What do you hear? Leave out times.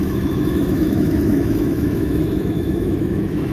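Kerosene-fired forced-air jet heater running with its burner lit.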